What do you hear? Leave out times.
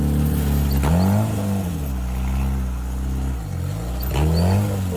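Off-road buggy engine revving hard in repeated surges, the revs climbing and dropping again and again.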